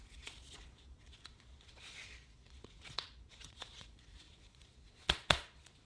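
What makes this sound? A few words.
plastic packaging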